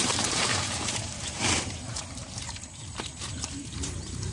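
Water hyacinth stems and leaves rustling and tearing as they are pulled up by hand from mud, loudest over the first two seconds, followed by a few sharp clicks.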